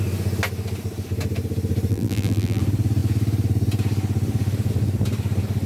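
A motorcycle engine idling with a steady, fast low pulse. Over it come a few sharp clicks as a metal spider skimmer scrapes and knocks against the steel wok while it turns frying batagor.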